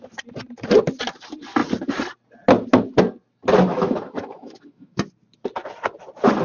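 Handling noise of a black metal card tin, The Cup hockey box, being pulled from its outer box, set on a table and worked open. It makes a rapid series of knocks, clicks and scrapes from the tin and its lid.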